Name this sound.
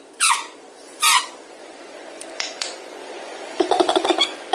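parakeet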